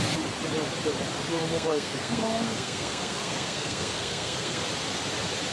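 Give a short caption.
A thin jet of spring water pours from a rock and splashes steadily onto the wet stone below.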